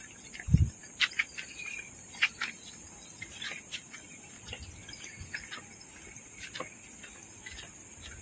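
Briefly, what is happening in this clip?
Birds chirping in short, scattered calls over a steady, high insect buzz.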